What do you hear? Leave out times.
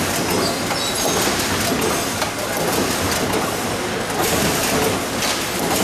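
SZD-106 automatic three-colour UV screen printing machine running, a steady, busy mechanical clatter of many small clicks and knocks.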